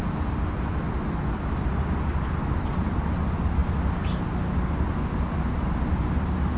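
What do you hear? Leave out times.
Outdoor ambience: a steady low rumble with many short, high chirps scattered irregularly through it.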